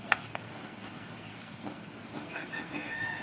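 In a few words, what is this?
rooster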